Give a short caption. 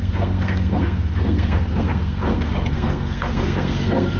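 A steady low machine hum with many irregular knocks and clanks over it, typical of shipyard work around a ship under repair.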